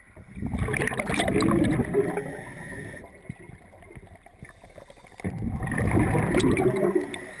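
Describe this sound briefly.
Scuba diver breathing on a regulator underwater.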